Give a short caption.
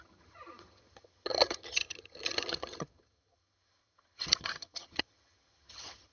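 Rustling and scraping noise in uneven bursts with sharp clicks, from a camera being carried and handled while walking through dry grass and reeds.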